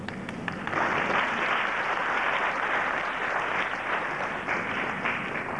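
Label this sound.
applause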